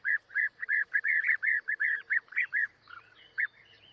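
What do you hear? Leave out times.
European bee-eaters calling.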